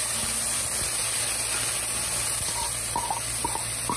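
Hot oil with cumin (jeera) seeds sizzling steadily in a pot. A few light clicks come in the last second and a half.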